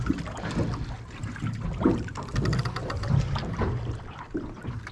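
Water lapping and sloshing against the hull of a small boat, with scattered small knocks and clicks.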